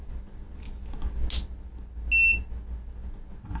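FNIRSI LC1020E LCR meter's buzzer giving a single short high-pitched beep as the resistor clipped into its test leads is measured and sorted within tolerance. A sharp click comes about a second before the beep.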